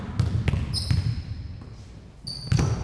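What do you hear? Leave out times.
A basketball bouncing on a hardwood gym floor and being caught, a series of sharp thumps that echo in the large hall.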